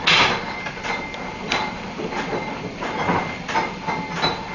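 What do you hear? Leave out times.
Railcar of the Oberweißbach mountain railway running slowly, heard from inside: a constant light clicking and rattling.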